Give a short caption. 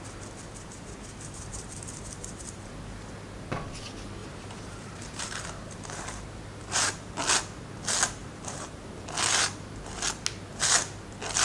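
Dry almond flour, powdered sugar, cocoa and coffee powder being worked through a fine-mesh metal sieve: faint quick ticking.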